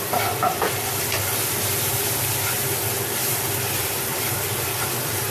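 Sliced onions sizzling as they fry in a pan, stirred with a wooden spatula, with a few light knocks of the spatula against the pan in the first second or so.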